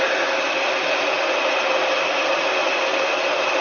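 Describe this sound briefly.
Small heat gun running steadily, its fan blowing a rush of hot air with a steady hum and a higher whine, shrinking heat-shrink tubing over soldered wires.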